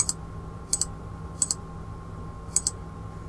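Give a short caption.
Six faint computer mouse clicks at uneven intervals, each a quick double tick of the button being pressed and released, as the corner points of a polygon are placed on screen.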